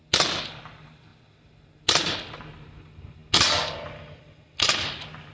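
Modified .68-calibre CO2-powered less-lethal pistol, putting out about 30 joules, fired four times at roughly one-and-a-half-second intervals. Each shot is a very loud sharp crack with a tail that dies away over about a second.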